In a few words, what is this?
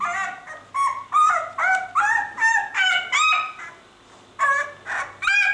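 puppy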